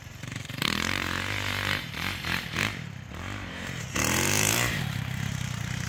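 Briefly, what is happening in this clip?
Small off-road engines of a dirt bike and quads running.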